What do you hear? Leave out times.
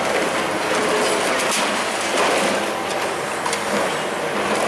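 Long-reach demolition excavator's crusher jaws biting through the concrete floors and walls of an apartment block: continuous crunching and grinding, with rubble clattering down and wavering screeches from tearing concrete and metal.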